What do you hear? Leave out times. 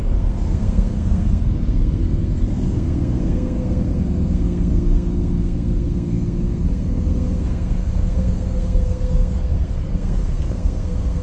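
Vehicle engine running under load with tyre and road rumble on a loose volcanic-gravel track, heard from inside the cab.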